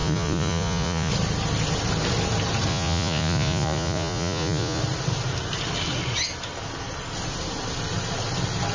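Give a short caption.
Kitchen faucet running into a stainless steel saucepan as canned red beans are rinsed in it, a steady rush of water filling and swirling in the pot.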